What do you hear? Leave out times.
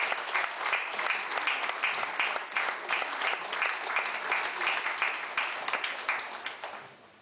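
Audience applauding.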